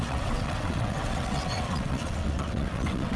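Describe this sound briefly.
Crawler bulldozer's diesel engine running, with its steel tracks clanking and a wavering squeal that rises and falls.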